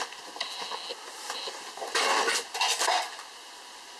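Handling of a carp rig and its lead weight as it is picked up off a plastic bucket lid: a few faint clicks, then brief scraping and knocking about two seconds in and again near three seconds, the last the loudest.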